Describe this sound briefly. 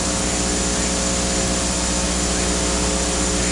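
Steady electrical hum over a faint even hiss, unchanging throughout, with no other sound.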